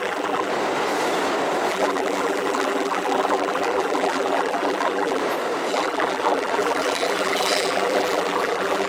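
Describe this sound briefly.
New York City subway train running through a tunnel, heard from inside the car: steady loud wheel-on-rail noise with clicks over rail joints.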